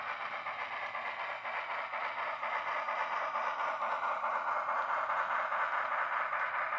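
Model LMS Beyer-Garratt's Loksound 5 decoder playing the Wheeltappers steam sound file through the model's small speaker: a rapid, even beat of exhaust chuffs with little bass, growing louder about one and a half to two and a half seconds in as the locomotive passes close.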